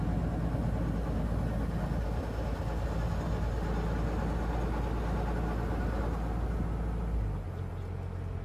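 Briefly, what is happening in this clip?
Combine harvester engine running steadily, a loud low hum, while the machine unloads threshed rice into sacks.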